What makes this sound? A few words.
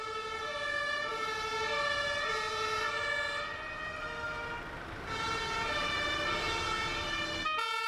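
siren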